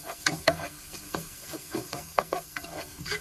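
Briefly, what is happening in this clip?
Chopped onion sautéing in a metal pot.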